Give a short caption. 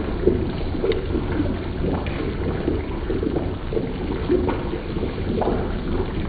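Chicken curry bubbling as it simmers in a pan over a wood fire, with occasional sharp crackles from the burning wood.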